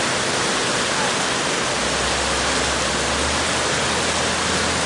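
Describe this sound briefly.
Fast creek water rushing through rapids: a steady, even rush of white water.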